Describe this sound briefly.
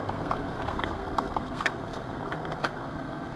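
Jeep Wrangler driving slowly along a wet, muddy gravel trail, heard from inside the cab: a steady running rumble and tyre noise, broken by sharp knocks and rattles.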